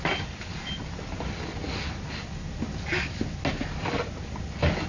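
Scattered light taps and knocks as a baby grabs and pushes a cardboard toy box on a foam play mat, with soft breathy sounds from the baby in between.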